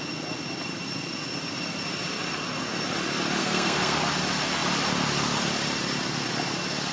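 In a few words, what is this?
engine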